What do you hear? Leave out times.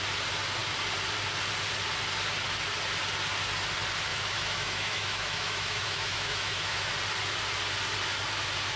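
Steady rushing noise with a low hum underneath, unchanging throughout.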